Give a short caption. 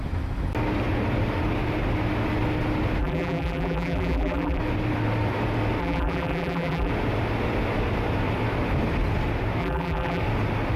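Eicher 20.15 bus heard from inside the cabin behind the driver, running steadily with a low engine drone and road noise.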